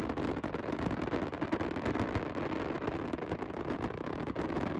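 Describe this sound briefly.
Fireworks finale barrage: many shells and cakes going off at once, making a steady, unbroken din of overlapping bangs and crackle with no gaps between reports.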